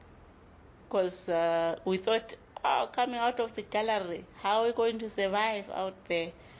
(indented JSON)
{
  "title": "NGZ back-yard, Makokoba, Bulawayo, Zimbabwe - Nonhlanhla - you got your hands you can survive…",
  "date": "2012-10-26 16:37:00",
  "description": "With nineteen, Nonhlanhla won an award in the Anglo-American Arts Exhibition. Respect and recognition brought customers to her studio; she was one of the few women being fortunate making a living of her work. And even through difficult times, she always managed to support herself and her family through her artwork.",
  "latitude": "-20.15",
  "longitude": "28.58",
  "altitude": "1351",
  "timezone": "Africa/Harare"
}